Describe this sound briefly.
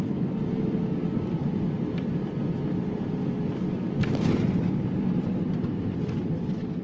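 Cabin noise of an Airbus A320 rolling along the runway just after landing: a steady engine and airflow rumble with a faint engine tone that slowly drops in pitch as the engines spool down.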